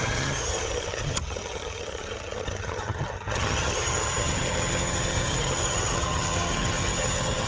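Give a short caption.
Chicago Electric reciprocating saw running and cutting through a wooden board, with a steady high motor whine.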